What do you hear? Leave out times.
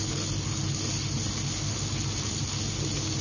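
Steady faint hiss of steam escaping from the jet holes of a homemade tin-can steam turbine heated by a small burner flame, over a low steady hum.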